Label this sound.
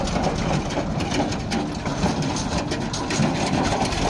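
tractor engine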